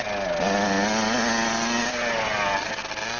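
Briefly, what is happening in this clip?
Kawasaki KX60's small two-stroke single-cylinder engine revving up and down as the bike is ridden around a motocross track, the pitch rising and falling with the throttle.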